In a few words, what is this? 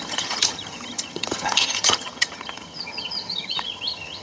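bird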